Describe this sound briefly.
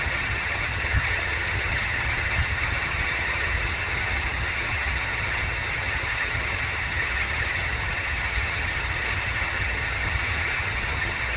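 Shallow river rapids rushing steadily over rocks.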